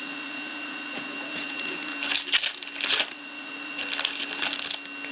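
Foil trading-card pack wrapper crinkling and tearing as it is opened by hand, in two bursts of rustling about one and a half and three and a half seconds in, over a steady electrical hum.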